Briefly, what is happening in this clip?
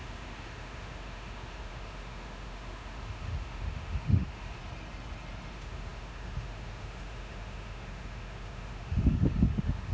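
A 1995 Chevrolet Impala SS's V8 idling steadily.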